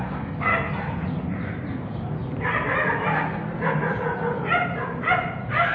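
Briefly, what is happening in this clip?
Short, pitched animal calls repeated in bursts.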